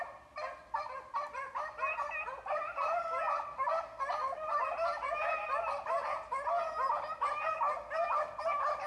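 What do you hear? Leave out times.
A pack of beagles baying in full cry, many voices overlapping, as they run a rabbit's scent trail.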